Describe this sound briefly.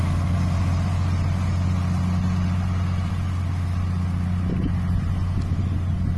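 New Holland T8050 tractor's diesel engine running steadily under load while pulling a disc harrow through stubble: a constant low drone.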